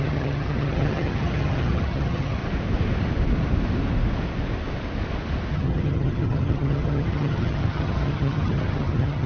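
Sea surf breaking and washing up over sand and rocks, a steady rushing wash, with wind rumbling on the microphone. The low rumble swells louder about five and a half seconds in.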